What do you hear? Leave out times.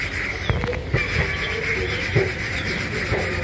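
Graphite pencil rubbing and scratching on paper as overlapping circles are scribbled, with faint bird chirps in the background.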